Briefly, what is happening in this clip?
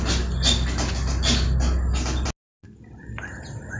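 Steel trowel scraping and knocking in sand-cement mortar in a plastic bucket, with a steady low rumble.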